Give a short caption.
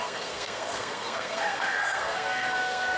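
Rural outdoor ambience full of birds calling.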